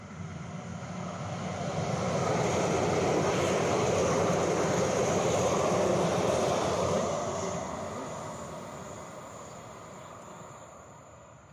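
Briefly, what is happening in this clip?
Trains passing by: two pass-bys, each swelling up and fading away.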